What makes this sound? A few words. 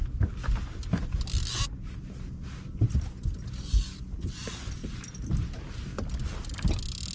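fishing reel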